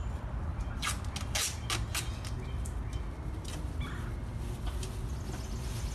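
Aerosol spray-paint can sprayed in four short, sharp hissing bursts about one and a half seconds in, painting a brake rotor gloss apple red.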